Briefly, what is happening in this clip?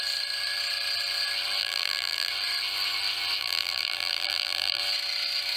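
A band saw runs steadily while cutting a small wooden carving blank, a pattern-covered block taped together with clear tape.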